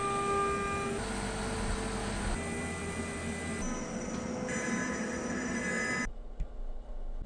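CNC router spindle milling an aluminium plate with a small end mill: a steady hiss under shrill cutting tones that jump to a new pitch every second or so as the cut changes. About five and a half seconds in it cuts off abruptly and a quieter, uneven sound follows.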